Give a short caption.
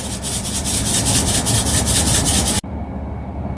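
Cooking sounds as a pot is seasoned on a stove: a spoon tapping and scraping.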